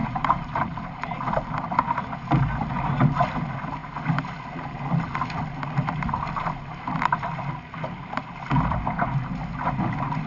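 Water splashing and rushing against the hull of a six-person outrigger canoe under way, with the uneven wash of the crew's paddle strokes.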